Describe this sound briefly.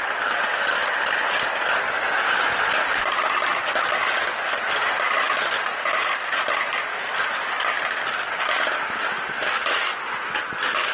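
Dozens of marbles rolling and spinning around the plastic funnel bowls of a toy marble run. They make a dense, continuous clatter of many small clicks as they knock together and drop from bowl to bowl.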